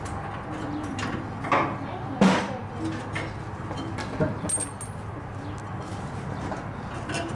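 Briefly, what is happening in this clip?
Irregular metal clanks and clinks as hand tools knock against the steel rear bumper and frame of a Ford F100 while its mounting bolts are worked loose; a few strikes ring briefly.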